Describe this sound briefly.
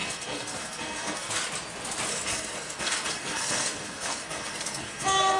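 Train rolling along the track with wheel noise.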